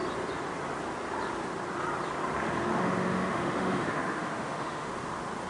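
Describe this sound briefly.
Outdoor street ambience: a car passes by.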